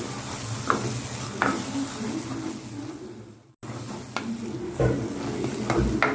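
Masala sizzling in oil in a clay pot while a spatula stirs it, scraping and knocking against the pot. The sound cuts out for a moment a little before four seconds in, and the spatula knocks come more often after that.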